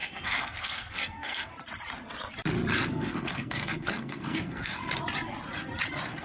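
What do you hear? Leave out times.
Steel mason's trowel scraping and tapping wet mortar on the top course of hollow clay bricks, in many short, irregular strokes.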